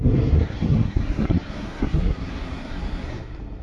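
Cabin A/C blower fan running at a high setting, a steady rush of air from the dash vents that starts just after the beginning and drops away about three and a half seconds in, over a low rumble from the idling diesel engine.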